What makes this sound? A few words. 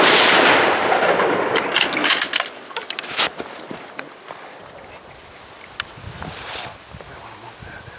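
rifle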